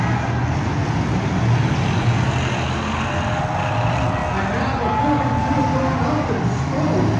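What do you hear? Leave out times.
Several demolition derby cars' engines running and revving at varying pitch as the cars ram one another, heard over the voices of a large crowd.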